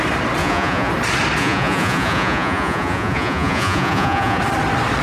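Ice hockey rink ambience during play: a steady wash of skates on ice and arena noise, with a sharp knock about a second in and another near four seconds.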